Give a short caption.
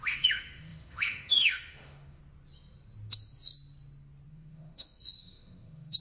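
Caged northern mockingbird singing, repeating each phrase several times before switching to a new one. First come groups of quick rising whistled notes.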